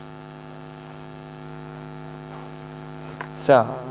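Steady electrical mains hum, a low buzz with many even overtones, with one faint click just after the start. A voice cuts in briefly near the end.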